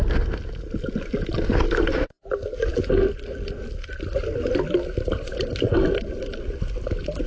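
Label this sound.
water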